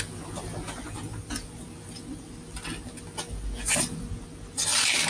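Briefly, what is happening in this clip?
Picture book being handled: light paper taps and small clicks.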